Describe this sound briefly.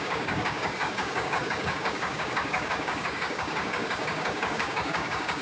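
Mobile rice mill running steadily: its engine drives the belt-driven rice huller and polisher, making a continuous mechanical noise with a fast engine beat.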